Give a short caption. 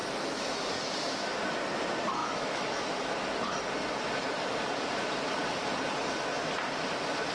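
Six-spindle Cone automatic lathe running: a loud, steady, even mechanical noise with no break.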